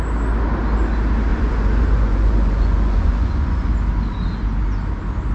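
Steady rumble of road traffic, swelling slightly in the middle as a vehicle passes, over a low outdoor rumble.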